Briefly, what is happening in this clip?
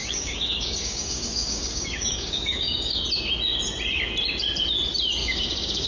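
Several songbirds chirping and singing at once over a faint steady background hiss, with many rapid trills that keep overlapping and coming back.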